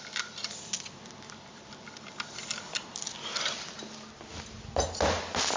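Light metallic clinks and taps from aluminium engine cases being handled, with a few louder knocks and a short clatter about five seconds in.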